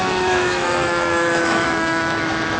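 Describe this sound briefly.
Engines of several radio-controlled model airplanes running overhead at once, a drone of several pitches.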